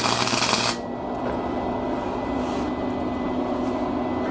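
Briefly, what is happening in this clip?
Small budget electric arc welder welding a steel adapter plate.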